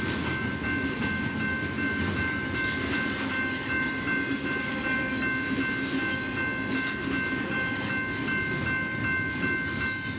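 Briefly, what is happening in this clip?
A long double-stack container freight train rolling past: the steady rumble and rattle of its well cars on the rails, with a steady high-pitched tone running through it.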